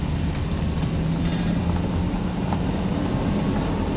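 A vehicle's engine running with a steady low hum.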